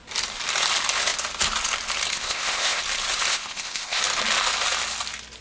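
Foil trading-card pack wrappers crinkling and crumpling in the hands, a dense crackle that stops shortly before the end, with a small knock about one and a half seconds in.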